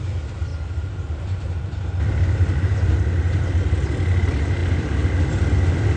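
GE GEK diesel-electric locomotive 4047 pulling a passenger train into the station, a steady deep engine rumble that grows louder about two seconds in as it draws near.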